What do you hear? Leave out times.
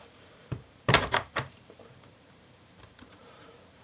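Plastic clips of an HP 15-gw0502sa laptop's base panel snapping loose as a plastic pry tool is worked along the seam between base and palm rest: a string of sharp, irregular clicks, some in quick pairs and runs.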